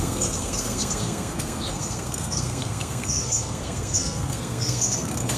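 Small birds chirping in short, high notes that repeat irregularly, over a steady low rumble of street noise.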